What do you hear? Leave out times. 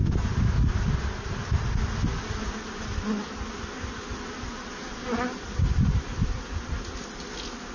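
A honeybee colony buzzing steadily over an open hive box.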